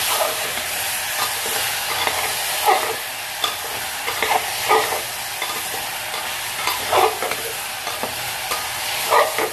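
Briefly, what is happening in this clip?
A steel ladle stirs gourd and chana dal frying in oil in an open aluminium pressure cooker.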